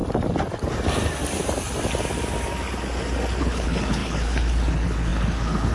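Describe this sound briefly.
Wind buffeting the microphone in a steady low rumble over choppy sea water sloshing and splashing.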